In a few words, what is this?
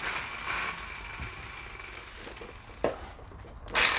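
rotary buffer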